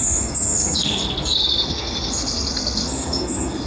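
Songbirds singing high, fast-repeated trilling phrases over a steady low background rumble of outdoor noise.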